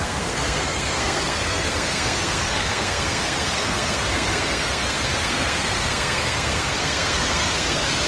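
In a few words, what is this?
waterfall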